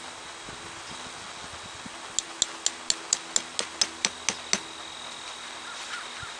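A tent stake being tapped into the ground with eleven quick, even knocks, about four a second.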